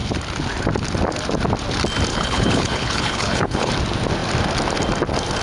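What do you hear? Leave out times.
Mountain bike ridden fast over a bumpy, sandy dirt track: wind rushing over the microphone, with a steady stream of knocks and rattles from the bike jolting over the ground.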